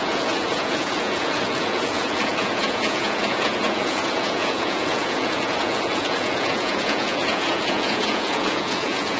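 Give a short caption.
Automatic chewing gum wrapping machine running at speed, a steady, dense mechanical clatter of its rotary feed wheel, folding head and conveyor.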